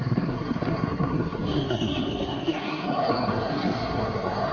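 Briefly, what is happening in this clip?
Electric go-kart's motor whining, its pitch climbing gradually as the kart accelerates, over a heavy rumble.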